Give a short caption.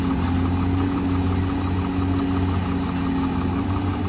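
Doosan DX300 excavator's diesel engine running steadily under load while digging and swinging, its note stepping up and down a little as the hydraulics work.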